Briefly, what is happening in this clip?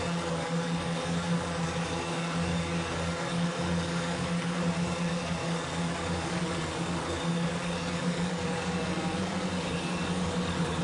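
Multicopter drone's electric motors and propellers running steadily in flight, a loud even hum.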